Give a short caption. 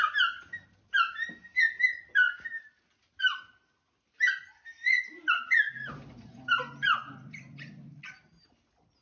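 Dogs crowded at a feeding trough whining and yelping in repeated clusters of short, high, falling cries.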